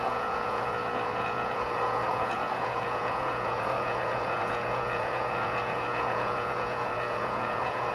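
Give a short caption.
Electric citrus juicer's motor running steadily as an orange half is pressed onto its spinning reamer cone.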